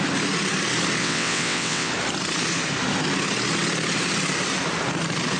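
Motorcycle engine running loudly and steadily inside a wooden Wall of Death drum.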